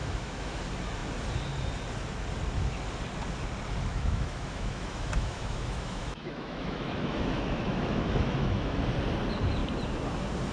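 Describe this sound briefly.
Ocean surf washing steadily, with wind rumbling on the microphone.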